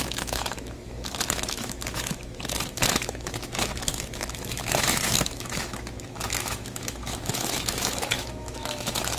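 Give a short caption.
Clear plastic packaging bag crinkling and rustling as hands unwrap plastic toy food pieces from it.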